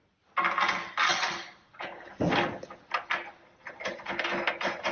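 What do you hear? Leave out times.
Aluminium measuring guide bar being slid into place and locked on a Sigma Serie 4 manual tile cutter: metal scraping, clicking and rattling in short bursts.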